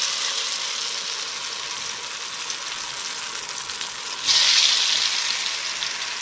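Batter-coated sukhiyan balls deep-frying in hot sunflower oil: a steady, high sizzling hiss that eases slowly, then surges louder about four seconds in and fades again.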